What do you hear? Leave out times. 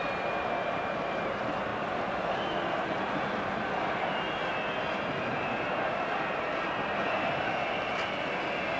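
Steady crowd noise from a full football stadium, a constant wash of many voices.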